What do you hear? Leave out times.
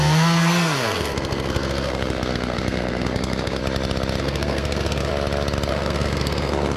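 Partner 405 two-stroke chainsaw running at full throttle through a log.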